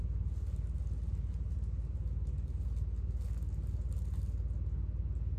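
A steady low rumble, with faint rustling and light clatter scattered through it, as a rug or its packaging is handled.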